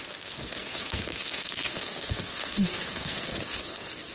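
Leaves and stems rustling and crackling as a hand pushes through long-leaved plants, with a few sharp crackles about a second in and again shortly after.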